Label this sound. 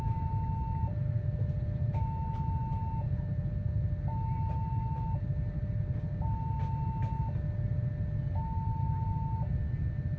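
level-crossing alarm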